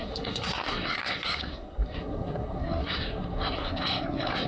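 A cast net landing in shallow water, a cluster of splashes between about half a second and one and a half seconds in, followed by small trickles and splashes of water.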